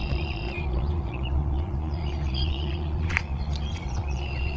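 Birds chirping in short scattered calls over a steady low rumble of wind noise. A faint steady hum runs under them and weakens about three seconds in, where a single sharp click is heard.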